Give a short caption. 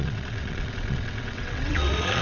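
Caterpillar 259D compact track loader's diesel engine idling steadily.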